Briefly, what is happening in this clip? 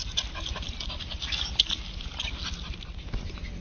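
A small dog whining.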